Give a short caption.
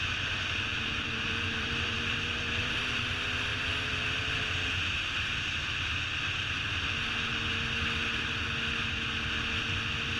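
Dirt bike engine running at a steady cruising pace, heard through heavy wind noise on a helmet camera. The engine note drops away briefly and picks back up a few times.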